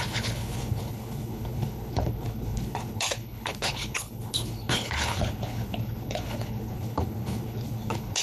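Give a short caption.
A glass jar being tapped and shaken to empty fried silkworm pupae onto a plate: irregular sharp knocks and clinks of jar on plate, with food pieces clattering down.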